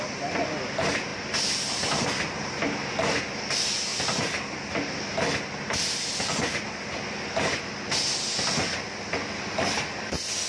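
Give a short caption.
Pad printing machine cycling.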